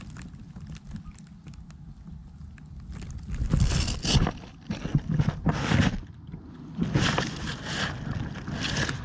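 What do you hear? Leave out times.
Long grass brushing and rustling against the microphone.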